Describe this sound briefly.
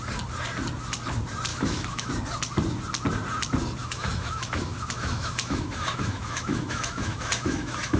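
Jump rope in steady use by a jumper in a 30 lb weighted vest.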